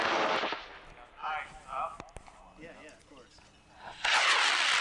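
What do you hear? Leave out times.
Two high-power rocket motors burning at lift-off.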